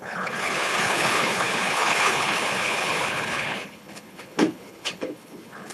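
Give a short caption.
Model railway locomotive handled by hand on the track: scattered small clicks and knocks of metal and plastic, with two bursts of steady hiss-like noise.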